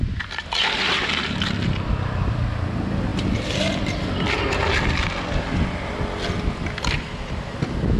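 Ice cubes clattering and clinking against a drinking glass as it is scooped through a cooler of ice, in several short bursts, over a low rumble.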